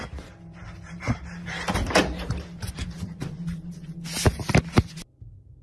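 A series of irregular knocks, thumps and clicks of uneven loudness over a steady low hum, cutting off abruptly about four and a half seconds in.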